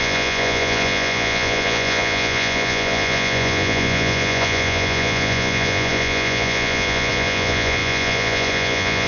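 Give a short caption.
Lightly used Bones Reds skateboard bearings, cleaned with paint thinner, spinning freely inside a longboard wheel: a faint, steady whir over a low wavering hum.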